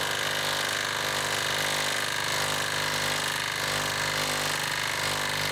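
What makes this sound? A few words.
impact wrench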